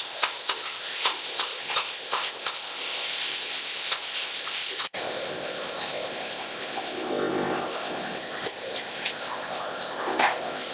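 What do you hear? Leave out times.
Stir-fried noodles and vegetables sizzling on a hot iron griddle, with repeated scraping and clicking of metal spatulas against the plate as the food is tossed and chopped.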